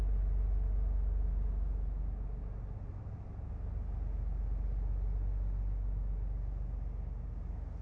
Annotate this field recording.
We are lost, and found this completely impossible to access place. The paths are completely closed with brambles and swamps. Here, we make a break. A big boat is passing by quicly on the Seine river, this makes big waves.